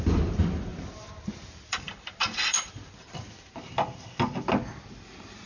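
Lower door of a Viadrus Hercules DUO cast-iron boiler opened with a heavy thud, followed by light metallic clinks and rattles as the grate lever and bar are handled.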